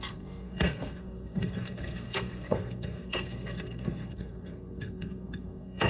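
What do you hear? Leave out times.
Wooden slotted spatula stirring raw pumpkin seeds (pepitas) around a ceramic skillet.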